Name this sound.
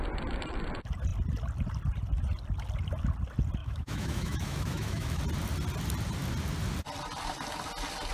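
water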